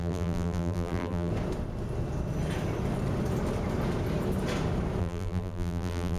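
Steady low rumbling noise of a ship at sea in a storm, with brief hissing surges about two and a half and four and a half seconds in.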